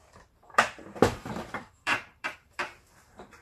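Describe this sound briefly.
Irregular clunks, knocks and rattles of a Singer 7466 sewing machine's plastic housing and metal mechanism being handled and fitted together by hand.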